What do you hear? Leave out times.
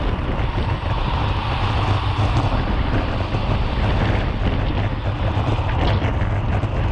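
Steady wind rush and low rumble on a handlebar-mounted GoPro's microphone as a road bike rides fast in a racing bunch.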